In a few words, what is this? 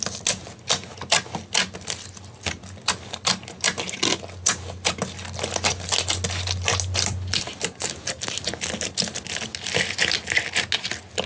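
slime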